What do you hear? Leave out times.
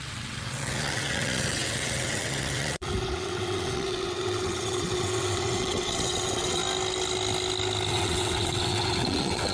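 Swaraj tractor's diesel engine running steadily under load as it works through deep, wet, muddy soil, its tyres clogged with mud.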